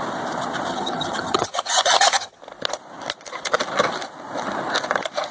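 Hard plastic parts being handled and fitted together: scraping and rustling with a run of sharp clicks, the loudest about one and a half seconds in.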